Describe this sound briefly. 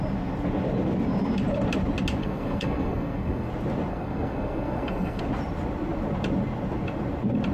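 JR Central Series 383 tilting electric multiple unit running at speed, heard from inside the leading car: a steady low rumble of wheels on rail.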